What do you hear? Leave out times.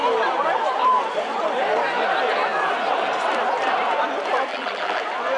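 Ballpark crowd in the stands: many overlapping voices chattering at a steady, fairly loud level.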